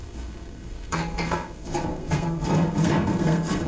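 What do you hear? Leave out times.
Hands and tools working on a combat robot's frame on a workbench.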